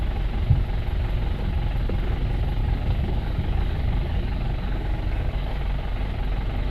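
Steady low rumble of a running vehicle, with one soft thump about half a second in.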